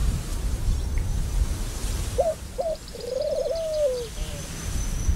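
Outdoor bird ambience: small birds trilling high at the start and again near the middle. About two seconds in comes a lower call that rises twice, then holds and falls away. A steady low rumble runs underneath.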